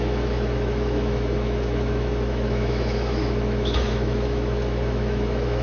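A steady hum, several even tones held level throughout, with a single light click about four seconds in.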